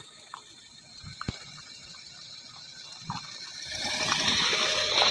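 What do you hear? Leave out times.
A car driving past close by.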